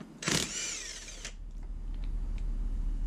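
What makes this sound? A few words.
impact wrench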